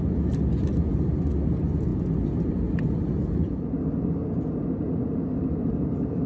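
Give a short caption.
Steady low roar of an Airbus A320's passenger cabin in flight, engine and airflow noise.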